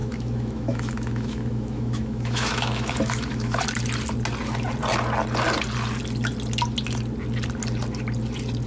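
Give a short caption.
Hands sloshing through pickled mustard greens in a plastic basin of vinegar brine: water splashing and dripping in irregular spurts as wet pieces are lifted out. A steady low hum runs underneath.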